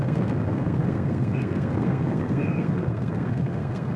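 Saturn V rocket's five F-1 first-stage engines at full thrust during liftoff: a steady, loud, deep rumbling roar with a crackling edge as the rocket climbs away.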